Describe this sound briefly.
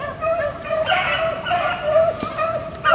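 A pack of hounds baying together on a rabbit's trail, several dogs' voices overlapping without a break.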